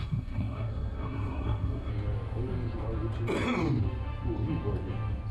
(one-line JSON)
{"title": "Berlin, Plänterwald, S-Bahncafe", "date": "2011-10-09 14:25:00", "description": "small pub at s-bahn station Plänterwald, a bit depresive atmosphere here. the station seems to be out of service.", "latitude": "52.48", "longitude": "13.47", "altitude": "32", "timezone": "Europe/Berlin"}